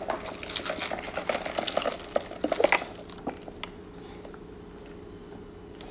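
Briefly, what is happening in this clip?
Close-miked eating of McDonald's french fries.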